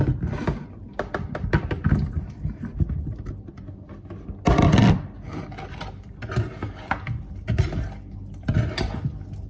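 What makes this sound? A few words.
utensil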